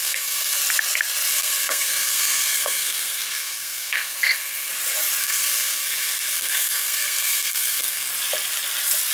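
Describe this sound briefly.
Onion and garlic sizzling in hot vegetable oil in a pot, stirred with a wooden spoon that now and then knocks sharply against the pot.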